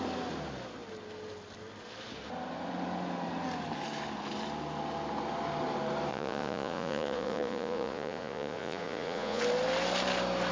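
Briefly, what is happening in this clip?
Land Rover Freelander 2 driving slowly over a rough dirt track, its engine note rising and falling with tyre noise on the dirt.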